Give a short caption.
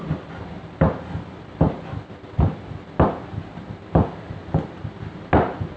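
Meat cleaver chopping pork ear and face meat on a cutting board.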